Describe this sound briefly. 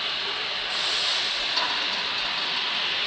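Bubble washing machine's automatic belt-lifting system raising the conveyor belt out of the wash tank: a steady rushing hiss that builds in loudness.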